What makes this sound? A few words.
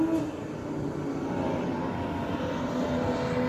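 race car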